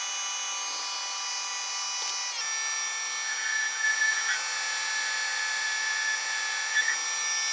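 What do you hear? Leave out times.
Metal lathe running with a steady, faint electric motor whine.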